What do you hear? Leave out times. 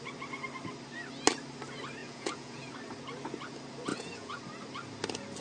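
Many short, high chirping cries from small animals, over a steady low hum, with a few sharp clicks.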